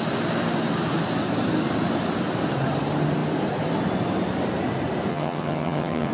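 Bombardier Flexity Outlook low-floor tram pulling away from a street stop and running off down the track, heard as a steady rumble of running noise with a low hum that comes and goes.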